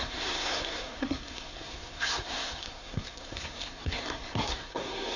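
Hot, just-fried shallot and garlic paste sizzling faintly as a spatula scrapes it out of a wok into a bowl, with a few sharp taps of the spatula against the pan, the clearest in the second half.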